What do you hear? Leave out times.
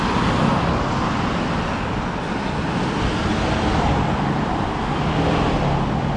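Street traffic: cars and buses driving past on a city road, a steady rush of tyre and engine noise.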